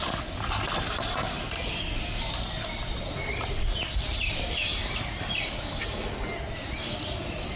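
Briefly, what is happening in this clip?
Birds chirping over steady background noise.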